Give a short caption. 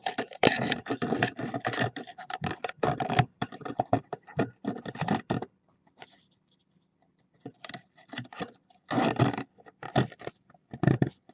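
A kitten scratching and rustling at a fabric-and-mesh play tunnel.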